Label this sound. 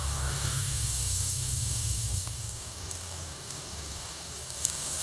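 frying pan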